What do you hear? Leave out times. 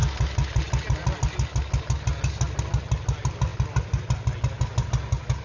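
Vintage AJS single-cylinder motorcycle engine idling steadily.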